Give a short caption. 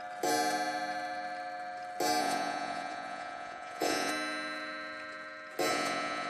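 Kassel 31-day wall clock striking the hour on its coiled gong.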